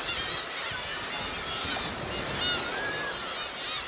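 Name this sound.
gull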